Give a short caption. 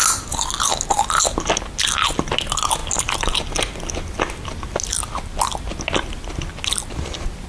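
Close-miked chewing of soft, foamy marshmallows.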